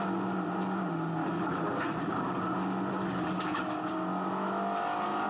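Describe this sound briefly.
Race car engine running hard, heard from inside the stripped cabin. Its note holds fairly steady, stepping up and down in pitch.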